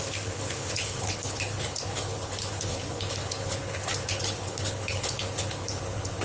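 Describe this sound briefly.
Chicken pakoras sizzling and crackling in hot frying oil in a steel kadhai as they are lifted out with a perforated metal skimmer.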